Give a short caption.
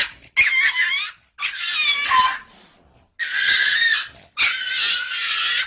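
Dogs barking and yelping in a fight: a few short, sharp barks.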